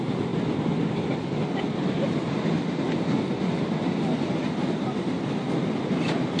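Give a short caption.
Steady low roar of an airliner's cabin in flight: engine noise and rushing air, even throughout.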